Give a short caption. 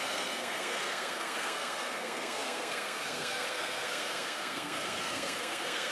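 Long intermodal freight train of tank-container wagons passing close at speed: a steady rush of steel wheels on rail with rhythmic clacking as wagon after wagon goes by, and a thin, wavering high ringing from the wheels.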